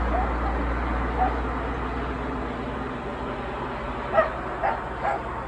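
A dog barking: a few faint short barks, then three sharper barks in quick succession about four to five and a half seconds in. Underneath, a low steady rumble dies away about halfway through.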